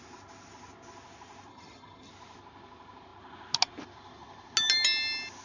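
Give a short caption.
Industrial sewing machine running with a faint steady hum while quilted fabric is stitched.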